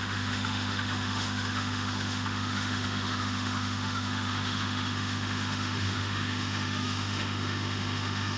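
Steady water trickling in a shrimp-rearing pool over a constant low machine hum with a few evenly spaced overtones.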